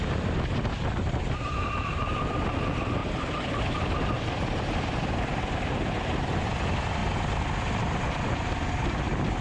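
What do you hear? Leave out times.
Onboard sound of a rental racing kart at speed: the kart's engine running hard under heavy wind buffeting on the camera.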